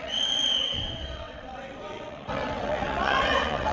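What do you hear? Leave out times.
Several people talking and calling out at once in a large echoing hall.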